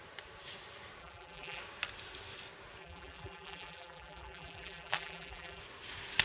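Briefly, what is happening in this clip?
Giant slalom racer's skis carving on snow.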